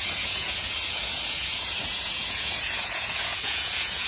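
Hand-held pressure sprayer hissing steadily as it mists wood finish onto a carved sculpture.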